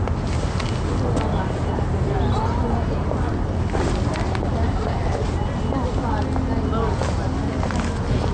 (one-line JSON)
{"title": "London Borough of Newham, UK - walk from Pudding Mill Lane train station to Olympic view platform", "date": "2012-03-14 12:18:00", "latitude": "51.54", "longitude": "-0.02", "altitude": "7", "timezone": "Europe/London"}